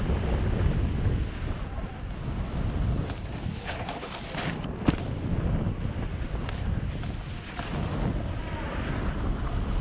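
Wind buffeting the microphone of a camera on a snowboarder riding down a groomed slope, a steady low rumble, with the board scraping and hissing over the snow. The hiss comes through most clearly about three and a half to four and a half seconds in, and a single sharp knock follows.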